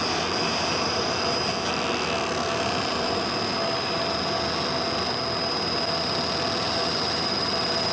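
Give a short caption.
CO2 laser marking machine running as it engraves leather.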